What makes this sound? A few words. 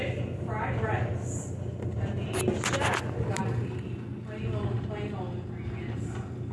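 plastic handling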